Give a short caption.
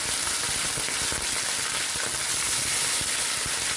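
Pieces of beltfish frying in hot oil in a pan: a steady sizzling hiss dotted with many small crackles and pops.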